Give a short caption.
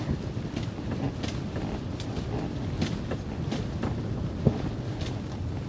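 Steady low hiss of background noise inside an ice-fishing shelter, with a few faint clicks and taps scattered through it.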